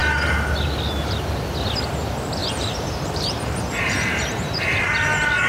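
Outdoor bird ambience: small birds chirping throughout, and three longer calls from a larger bird, one near the start and two in close succession about three and a half to five and a half seconds in.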